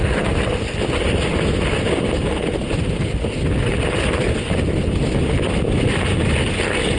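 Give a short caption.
Mountain bike rolling fast downhill over a gravel and snow dirt track: a steady rumble of tyres and rattling bike parts with wind on the microphone.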